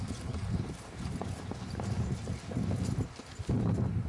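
Irregular dull thumps and knocks with a few sharp clicks, the loudest thump just before the end.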